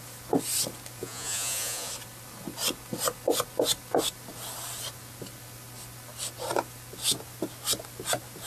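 Hand squeegee rubbing across adhesive film on a car's rocker panel: soft swishes at first, then a run of small clicks and taps as the squeegee and film are worked, loudest about two and a half to three and a half seconds in.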